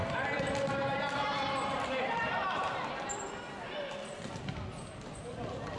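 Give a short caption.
Voices of players and spectators calling out in a large, echoing sports hall during a floorball game, mixed with scattered short clicks and knocks of sticks and the plastic ball on the court.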